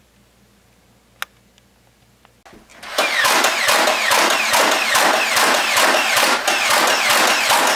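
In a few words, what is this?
gunfire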